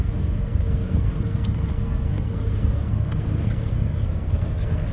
river Drava, Ptuj - river flow
saturday evening soundscape close to the river Drava, cumulonimbus cloud reflected with descending sun, works on not so far away bridge, swifts and river gulls ...
Ptuj, Slovenia, 28 June, 20:46